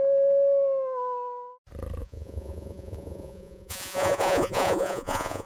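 A wolf howl: one long call that rises at the start and then holds its pitch for about two seconds, followed by a low growl and then a few loud snarls near the end.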